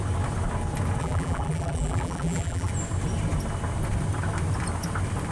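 Steady low rumble of an open-sided passenger shuttle car on the move, heard from a seat inside: running gear and tyres on the road, with no change in pace.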